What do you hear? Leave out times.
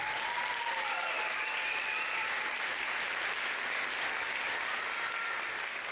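Audience applauding.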